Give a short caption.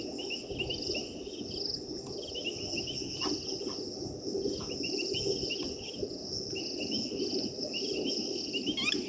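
Night chorus of crickets and other insects: a steady high trill over rapid, repeated short chirps.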